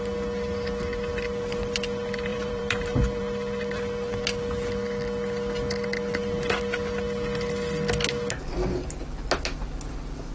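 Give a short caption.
Scattered small metallic clicks and taps as a laser module's mounting screws are undone and the module is lifted free.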